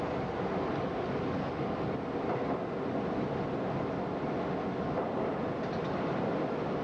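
R32 subway train running through a tunnel, heard from inside the lead car: a steady, unbroken noise of wheels on rail and running gear.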